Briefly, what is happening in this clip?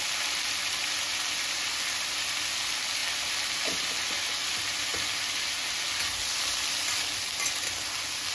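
Chopped green beans sizzling steadily in hot oil in a pan, the frying hiss starting suddenly at the outset, with a few light taps later on.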